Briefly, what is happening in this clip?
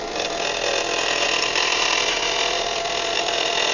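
Wood lathe spinning a bowl blank of colored pencils set in epoxy while a carbide-tipped turning tool cuts it: a steady, dense cutting noise over the motor's hum.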